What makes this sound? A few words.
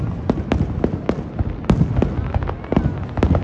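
fireworks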